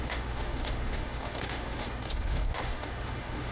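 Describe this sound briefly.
A deck of oracle cards being shuffled by hand: a run of quick, irregular card snaps and flicks, over a faint steady low hum.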